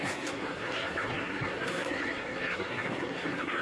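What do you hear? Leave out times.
Chickens clucking over a steady electrical hum, with short sharp crackles at irregular intervals from an electric arc welder joining steel rods.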